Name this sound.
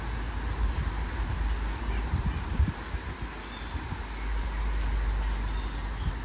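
insects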